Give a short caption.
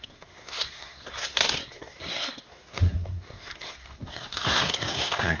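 Rustling and crinkling of a canvas hoodie as it is handled and unfolded, in irregular soft scrapes.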